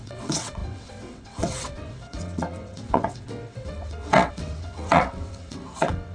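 Kitchen knife slicing through a carrot and striking a wooden cutting board: about seven separate, unevenly spaced chopping strokes, the two loudest a little past the middle.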